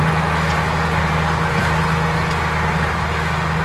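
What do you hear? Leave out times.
Farm tractor's diesel engine running steadily under load while pulling a disc plow through dry stubble.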